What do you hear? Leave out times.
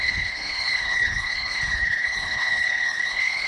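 Chainsaw cutting through a coconut palm trunk. Its high whine sags in pitch under load several times and recovers.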